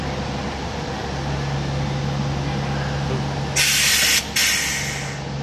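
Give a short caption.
A steady machine hum with a low tone that comes and goes.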